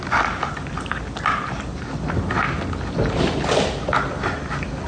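A bulldog-type dog eating from a plastic bowl: irregular wet chewing and smacking, a few bites a second, with a sharper click about one and a half seconds in.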